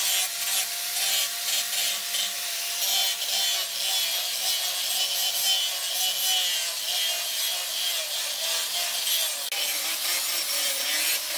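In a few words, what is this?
angle grinder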